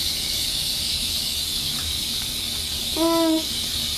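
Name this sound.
child's voice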